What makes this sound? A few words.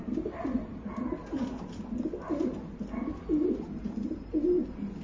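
bird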